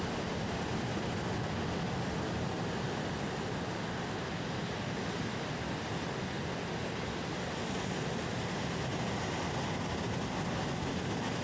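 Ocean surf washing in along a rocky shoreline: a steady, continuous rush of breaking waves that swells a little near the end.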